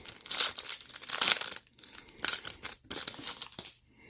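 Foil wrapper of a 2018 Elite trading card pack being torn open and crinkled, in a run of sharp rustling bursts that die away about three and a half seconds in.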